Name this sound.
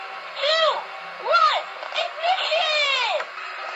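voice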